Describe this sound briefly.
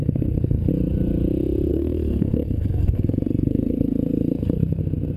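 Honda CRF230's single-cylinder four-stroke engine running under load. Its pitch rises and falls over and over as the rider opens and closes the throttle along a dirt trail. Rattling and scraping from the bike on the rough ground runs underneath.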